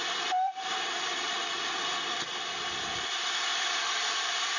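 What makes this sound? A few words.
steam locomotive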